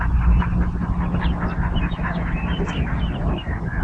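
Small birds chirping in the background, many short, quick calls. A faint low steady hum runs underneath for the first three seconds or so.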